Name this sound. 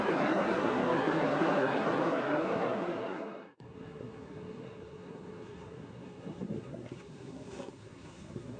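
ocean surf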